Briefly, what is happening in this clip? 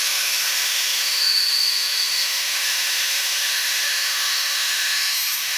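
Proxxon MF70 mini milling machine running under CNC, its spindle turning an end mill that cuts slots in an aluminium plate, over the steady rush of a small vacuum drawing the chips off through a cyclone separator.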